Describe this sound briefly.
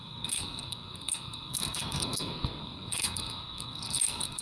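Cupronickel 50p coins clinking against each other as they are shuffled and slid apart in the hand: about a dozen light, sharp metallic clinks at uneven intervals.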